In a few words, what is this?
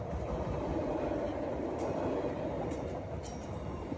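train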